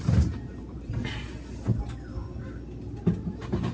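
Refrigerator door being opened and items being moved about inside the fridge: a few light knocks and rattles scattered through.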